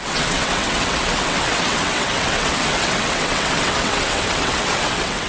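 Rain falling steadily: a dense even hiss with faint scattered drop ticks, fading in over the first half second.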